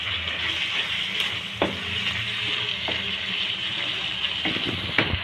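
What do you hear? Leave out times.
Chicken masala sizzling in a frying pan as it is stirred with a spoon: a steady frying hiss, with a few light clicks of the spoon against the pan.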